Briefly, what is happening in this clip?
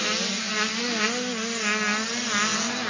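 Several small dirt bike engines revving and easing off as the bikes ride over jumps, their pitches rising and falling over one another.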